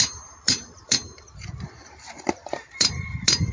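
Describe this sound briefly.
Hammer striking steel reinforcing bar.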